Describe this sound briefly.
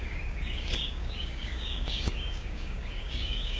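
Small birds chirping again and again in the background over a low steady hum, with a few faint clicks.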